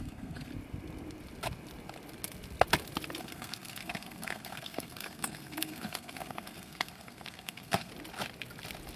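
Crampons and ice axes biting and scraping into rime ice as a climber moves up an ice chimney: irregular sharp ticks and crunches over a low hiss, with a low rumble building near the end.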